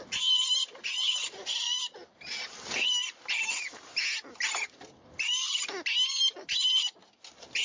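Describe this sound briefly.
FoxPro 'Vermin Pest Control' rat distress call.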